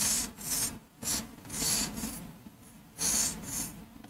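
Marker pen drawing on a board: a faint run of about seven short scratching strokes.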